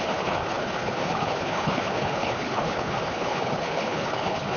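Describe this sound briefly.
Creek water rushing and splashing over submerged branches and a rock: a steady, even rush of running water.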